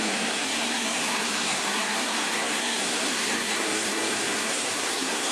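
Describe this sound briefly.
Electric concrete scarifier running as it is pushed across the floor, its cutter drum scraping off an epoxy coating. It makes a steady motor hum under a loud, even scraping noise.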